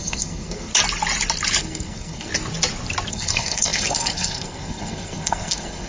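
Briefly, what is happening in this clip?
Water splashing and dripping as raw chicken pieces are washed by hand in a steel bowl.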